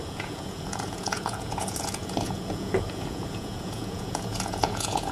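Sweet tamarind chutney, thickened with cornflour, simmering in a steel saucepan, with faint scattered bubbling pops and a plastic ladle stirring through it.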